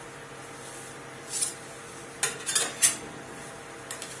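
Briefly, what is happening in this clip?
Steel scrapers tapping and scraping on the frozen steel plate of a rolled ice cream machine while the chopped ice cream base is spread thin. They make irregular sharp clicks and short scrapes, about a dozen in all, over a steady low hum.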